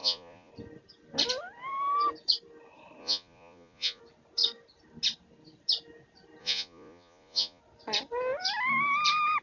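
Two long animal calls that rise in pitch and then hold, one of about a second and a longer one of about a second and a half near the end, over a bird's short high chirps repeating about every two-thirds of a second.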